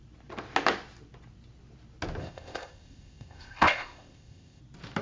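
A plastic gallon milk jug set down on a wooden table and a spoon knocking against a cereal bowl: about five separate knocks and clinks, the sharpest about two-thirds of the way through.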